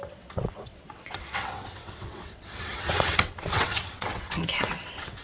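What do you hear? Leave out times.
Scissors snipping through paper card in a series of short, quiet cuts, straightening a crooked edge.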